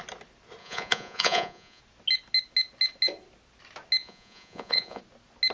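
Silent Knight 5230 fire alarm annunciator keypad beeping as its keys are pressed to enter a code: short identical high beeps, first a quick run of five, then single beeps spaced apart, then a quick few more near the end. A few clicks and knocks come before the beeps.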